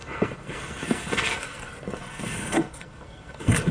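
Rustling and scraping of cardboard and packaging as a long black carry bag is pulled out of a long cardboard box, with a sharp knock about two and a half seconds in and a louder thump near the end.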